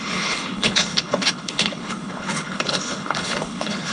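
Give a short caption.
Irregular small clicks and taps of a telephone wire and its plastic connector being handled and pushed into place along a door frame, with a low steady hum underneath.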